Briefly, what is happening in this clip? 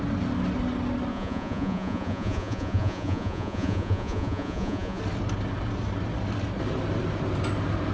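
Steady drone of commercial kitchen machinery with a constant low hum, broken by a few sharp metal clicks and knocks.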